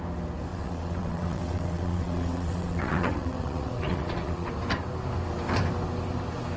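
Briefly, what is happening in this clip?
Hitachi Zaxis 670 hydraulic excavator working under load: a steady diesel engine and hydraulic hum, with sharp knocks and clanks of the steel bucket against rock scattered through, about a dozen in all.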